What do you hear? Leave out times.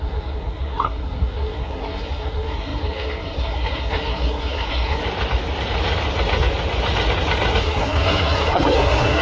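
A train running on the rails.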